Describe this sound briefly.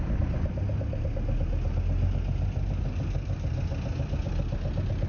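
Van driving in town.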